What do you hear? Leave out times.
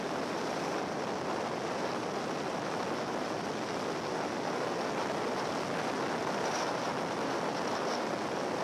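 Riding on a Yamaha XT1200Z Super Ténéré, its 1200 cc parallel-twin engine running under a steady rush of wind and road noise on a bike-mounted microphone.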